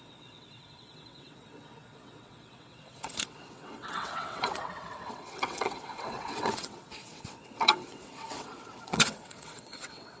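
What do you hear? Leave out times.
Eastern wild turkey gobblers gobbling.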